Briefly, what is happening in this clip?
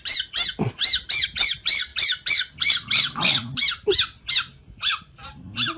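Fennec fox chattering in play.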